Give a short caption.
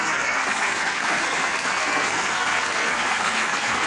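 Large crowd clapping in steady, unbroken applause.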